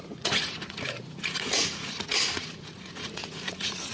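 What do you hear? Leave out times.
Leaf stalks of leafy greens snapping as they are plucked by hand, with leaves rustling: irregular sharp snaps.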